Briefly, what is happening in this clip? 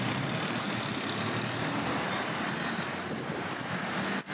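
Steady street traffic noise from vehicles driving on a wet city road: a low running rumble with a hiss on top.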